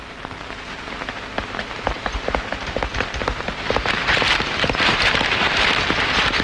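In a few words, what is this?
rain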